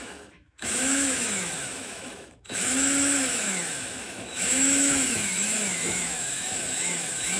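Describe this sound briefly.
A power tool's electric motor switched on and off in repeated short runs, each one rising in pitch as it spins up and falling as it winds down.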